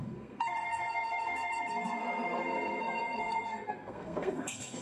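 A telephone ringing: a steady, rapidly trilling ring that starts under half a second in and lasts about three seconds.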